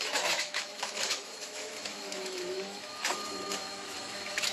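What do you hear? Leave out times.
Vacuum cleaner running over a rug, its motor humming steadily with a pitch that dips now and then. Over the hum come irregular sharp crackles and pops as it sucks up crunchy dirt and carpet freshener.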